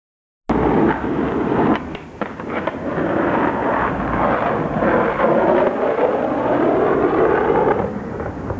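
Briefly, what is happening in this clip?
Skate wheels rolling hard over rough asphalt and a ramp.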